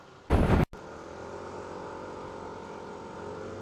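A brief, very loud burst of noise about half a second in breaks off into a moment of dead silence. After it, the Rusi ADX150 scooter's 150cc liquid-cooled, four-valve engine runs steadily under way.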